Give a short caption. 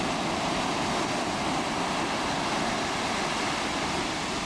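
Ocean surf breaking and washing up a sandy beach: a continuous, loud rush of water that eases slightly now and then.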